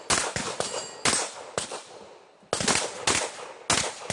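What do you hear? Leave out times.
Rapid strings of gunshots from a competitor shooting a 3-gun stage, opening with semi-automatic rifle fire.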